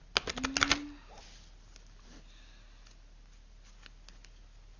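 A deck of Egyptian Cartouche cards being shuffled by hand. A quick burst of card clatter comes about half a second in, then scattered soft taps and rustles as the cards are handled.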